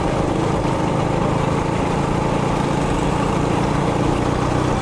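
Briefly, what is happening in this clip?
Trailmaster Hurricane 200X mini bike's four-stroke engine running steadily while riding.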